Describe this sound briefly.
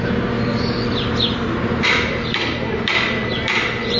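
Construction-site sound around a mobile crane: the crane's engine runs steadily under short bird chirps.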